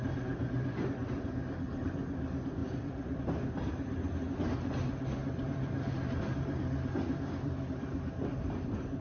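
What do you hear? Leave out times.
Vintage electric Perley Thomas streetcar running along its tracks, heard from inside the car: a steady motor hum and rumble of the wheels on the rails, with a few brief high squeals from the wheels.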